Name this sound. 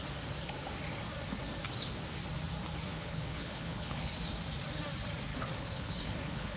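bird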